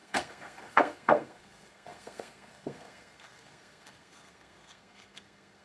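Objects handled on a workbench: three sharp knocks in the first second and a half, then a few faint taps and rubs.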